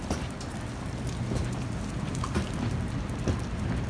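Irregular footsteps and small clicks on a concrete sidewalk over a steady low rumble.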